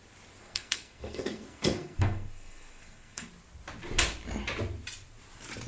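Handling noise on an opened-up front-loading washing machine: a string of irregular knocks and clunks against its tub and frame, the loudest about two seconds in and again around four seconds in.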